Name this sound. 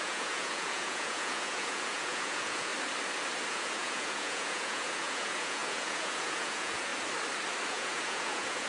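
waterfall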